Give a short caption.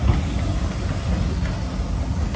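Rake of LNER teak coaches rolling past close by, a steady low rumble with the clickety-clack of the wheels over rail joints.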